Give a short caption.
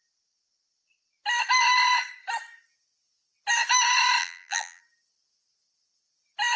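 Male red junglefowl crowing repeatedly.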